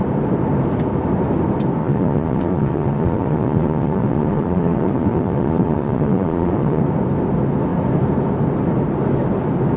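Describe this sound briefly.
Steady in-flight cabin noise of an Airbus A320neo: rushing airflow and engine drone, with a thin steady hum-like tone running through it.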